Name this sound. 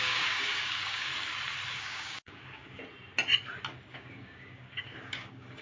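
frying pan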